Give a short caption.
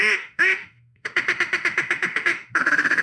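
Echo polycarbonate double-reed timber duck call blown in a run of hen-mallard-style quacks.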